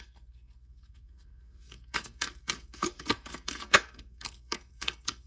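A deck of cards being shuffled by hand: a few light card clicks at first, then about halfway in a quick run of sharp card snaps lasting about three seconds.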